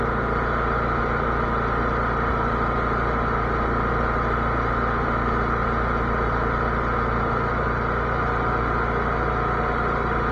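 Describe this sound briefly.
Cub Cadet garden tractor engine running steadily at a constant speed.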